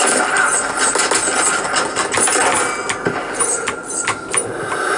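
Shooter-game gunfire and effects played through a portable gaming monitor's small built-in speakers: a string of sharp shots and clicks, thin, with almost no bass.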